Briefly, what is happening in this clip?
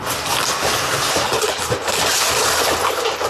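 Packaging being handled during an unboxing.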